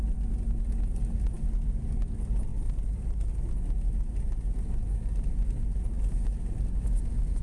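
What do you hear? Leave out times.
Steady low rumble of a vehicle driving on a snow-covered road, heard from inside the cab: engine and tyre noise.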